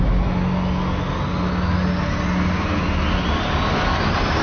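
A horror-trailer sound-design riser: a hissing noise sweep climbing steadily in pitch and slowly growing louder over a steady low hum, building tension.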